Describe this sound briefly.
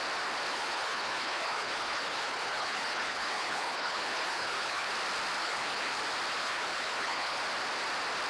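Steady, loud rushing noise of a model aircraft in flight, picked up by its own onboard camera: airflow over the camera and airframe, with no change in pitch.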